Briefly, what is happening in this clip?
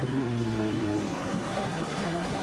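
Busy street din of motor traffic.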